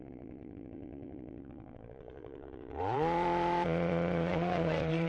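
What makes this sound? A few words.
chainsaw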